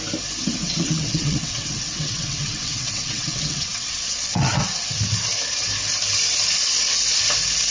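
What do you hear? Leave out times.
Onion, carrot and sweet pepper sizzling as they fry in sunflower oil in a pot, stirred with a silicone spatula. A few short knocks come through.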